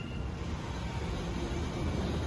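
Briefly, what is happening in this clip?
MBTA Orange Line subway train rolling through the station with a steady rumble of wheels on rail.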